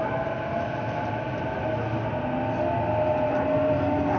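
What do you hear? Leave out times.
Inside the motor car of a JR East E233-series electric train running on the line.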